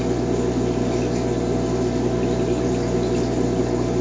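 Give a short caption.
Aquarium equipment running: a steady pump hum under a constant wash of moving, bubbling water, unchanging throughout.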